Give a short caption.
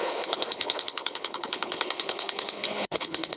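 Hand hammer striking a rusty steel file on a steel anvil block.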